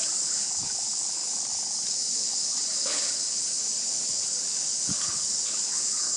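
Steady high-pitched drone of an insect chorus, with a few faint knocks and rustles.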